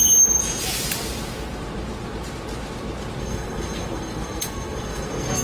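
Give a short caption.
Class 08 diesel shunter on the move, its English Electric six-cylinder diesel giving a steady low rumble, with scattered clicks and knocks from the train.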